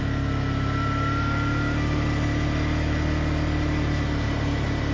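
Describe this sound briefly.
ODES 650 ATV engine running while the quad is ridden, its engine speed dipping and rising again several times, with a steady high whine alongside.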